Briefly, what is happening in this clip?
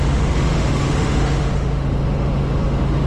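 Helicopter in flight.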